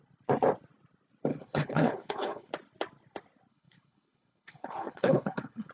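Small glass jars being handled: a series of clinks and knocks, one of them a jar set down on a wooden floor. The sounds come in three short clusters, about half a second in, in the middle, and near the end.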